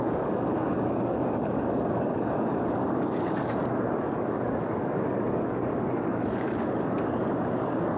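Steady rush of water pouring from a dam into its tailwaters. Short, high whirring bursts from a spinning reel being cranked come about three seconds in and again around six to seven seconds in, as a channel catfish is reeled in.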